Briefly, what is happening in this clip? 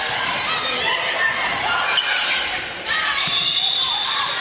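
Indoor volleyball play in an echoing gymnasium: voices of players and onlookers run throughout, over repeated thuds of the ball being hit and bouncing on the court.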